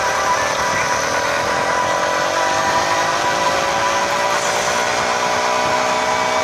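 Motorized bicycle's small gasoline engine running steadily under way, its pitch climbing slowly from a couple of seconds in as it picks up revs.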